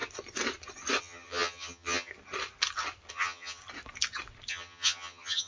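A mouthful of ridged potato chips being chewed with the mouth closed: a soft, regular crunch about twice a second.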